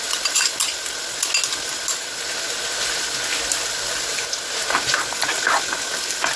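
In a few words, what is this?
frying food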